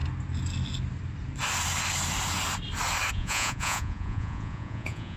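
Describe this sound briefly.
Aerosol electrical contact cleaner hissing from its straw onto the metal contacts of a transmission range switch. It comes in bursts.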